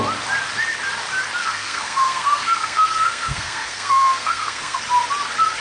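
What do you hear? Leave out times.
A tune whistled: one wavering, gliding high tone that changes pitch from note to note.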